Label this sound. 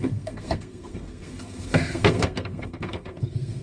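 handling noise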